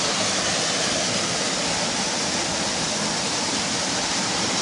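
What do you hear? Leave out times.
Small waterfall pouring into a pool: a steady, even rushing hiss of falling water that does not let up.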